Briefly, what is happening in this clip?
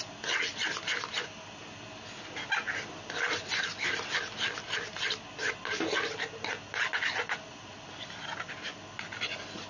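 A spoon scraping and stirring thick, sticky glutinous-rice-flour paste around a small metal pot as it cooks, in quick repeated strokes with a few short pauses.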